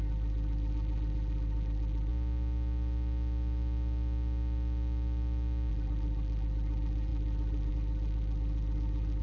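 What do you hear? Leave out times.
Loud, steady electrical hum with many overtones.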